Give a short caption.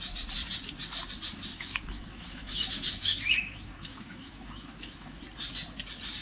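Steady high-pitched chorus of insects droning in the vegetation, with scattered small clicks and rustles from hands pulling apart food on a banana leaf.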